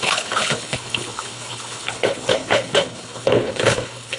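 Salad leaves being washed in the water-filled plastic bowl of a salad spinner: water sloshing and dripping, with light plastic knocks and clatter, the loudest two about three and a half seconds in.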